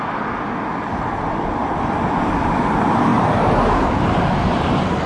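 Road traffic noise: a steady rushing that swells about two and a half to four and a half seconds in, as a vehicle passes.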